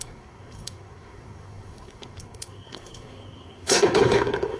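Metal lemon squeezer set down on a hard kitchen surface with a short clatter about four seconds in, after a few faint small clicks.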